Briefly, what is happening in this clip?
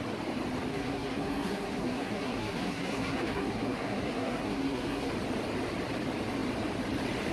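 Hurricane wind and heavy rain making a loud, steady rushing noise, swelling briefly a couple of times in gusts.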